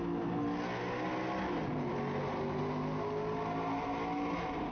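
Audi R8's V8 with an Armytrix exhaust, accelerating hard, heard from inside the cabin in a tunnel. The engine pitch drops about two seconds in, as at a gearshift, then climbs again.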